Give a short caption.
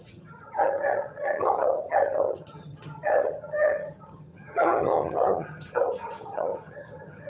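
Dogs barking and yipping in an animal shelter kennel, in repeated bursts with short gaps, over a faint steady hum.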